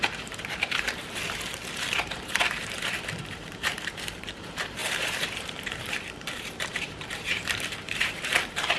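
Metal spoon scraping the core and seeds out of a halved Asian pear, with thin plastic gloves crinkling: a continuous run of small irregular scrapes and crackles.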